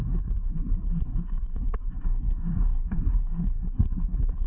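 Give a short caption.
A mountain bike ridden over a dry dirt singletrack, heard close up: a loud, steady rumble of tyres on the trail and air on the microphone, with constant small rattles and knocks from the bike over bumps.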